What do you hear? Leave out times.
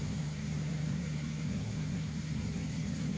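Heavy truck's diesel engine heard from inside the cab, pulling steadily on the road.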